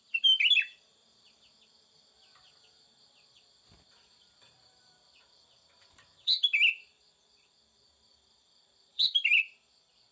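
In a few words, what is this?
bulbul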